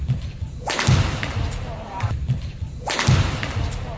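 Badminton rally: two sharp racket strikes on the shuttlecock, about two seconds apart, each echoing and dying away in the large hall. Players' footsteps thud on the court.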